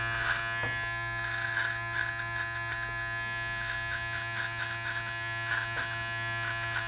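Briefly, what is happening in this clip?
Powertec TR-758 electric beard trimmer running with a steady buzz, with irregular crackles as its blades cut through beard hair around the chin and moustache.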